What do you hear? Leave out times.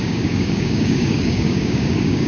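Wind buffeting the phone's microphone: a steady, gusty low rumble. No distinct firework bangs stand out above it.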